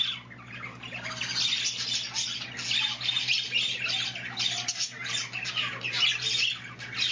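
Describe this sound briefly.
Cockatiel whistling and chattering in many short calls, mixed with the busy chatter of other small parrots in the aviary, over a steady low hum.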